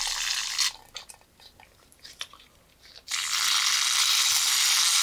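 Aerosol brake cleaner sprayed through a straw into a dirty ball bearing to flush out old grease: a hissing burst about a second long, a pause with a few faint clicks, then a longer hissing burst from about three seconds in.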